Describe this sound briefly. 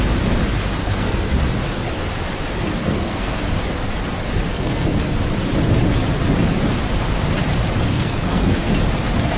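Heavy rain falling steadily, with low rumbles swelling up a few times.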